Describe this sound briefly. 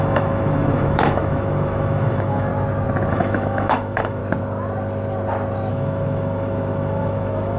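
Plastic tub, bowl and spoon being handled: a few sharp clicks and knocks.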